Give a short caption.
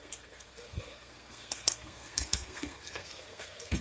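O gauge model train running on 027 tubular three-rail track: irregular light clicking and clacking as the wheels cross the rail joints.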